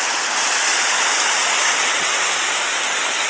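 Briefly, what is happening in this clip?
Steady, even rush of water flowing in a concrete field ditch.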